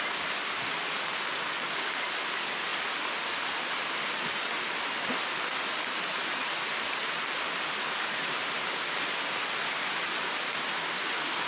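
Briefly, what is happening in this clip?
Heavy rain falling steadily, an even hiss of raindrops.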